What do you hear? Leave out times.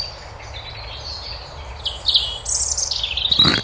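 Songbirds singing and calling, with short chirps and fast rattling trills.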